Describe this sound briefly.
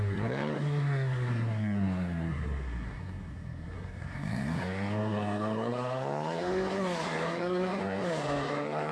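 Mercedes-AMG GLB35 four-cylinder turbo engine blipped again and again through an aftermarket catless downpipe and valved catback exhaust. It runs as short rises and falls in pitch, in three runs with brief breaks, the first with the exhaust valves closed in comfort mode.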